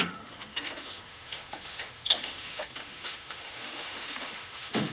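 Irregular light clicks and knocks, with a heavier knock at the start and a thud about five seconds in.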